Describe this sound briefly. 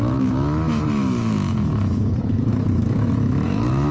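Several race-tuned underbone motorcycle engines idling and being revved, their pitch rising and falling over and over.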